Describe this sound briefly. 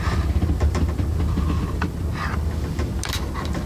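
Scattered small clicks and light rustling of handling.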